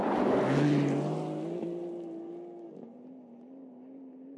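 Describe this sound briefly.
The Porsche 911 Dakar's 3.0-litre twin-turbo flat-six is driven hard on gravel, revving up and down through gear changes. There are several loud pass-bys with the hiss of gravel spraying from the tyres.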